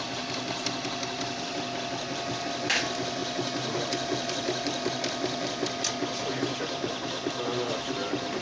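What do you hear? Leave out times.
MakerBot Replicator 3D printer running a print: its stepper motors buzz and whir in quickly changing patterns as the extruder carriage and build platform move, over a steady hum.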